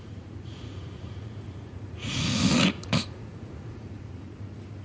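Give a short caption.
A person gasping with a voiced moan.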